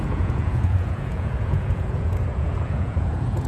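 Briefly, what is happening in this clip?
Low, unsteady rumble of a wheelchair rolling fast downhill over a concrete path, its wheels on the pavement mixed with wind on the microphone.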